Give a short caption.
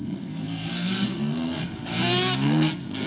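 Motocross bikes' engines revving as they ride past, the pitch rising and falling with throttle and gear changes.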